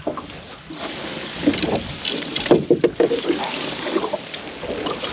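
Handling noises in a small boat: rustling and scattered knocks, with one sharp knock a little under three seconds in, over a steady hiss of wind and water.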